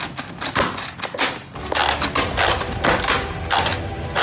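Nerf foam-dart blasters firing over and over: a quick, irregular run of sharp snaps and clicks, a few every second.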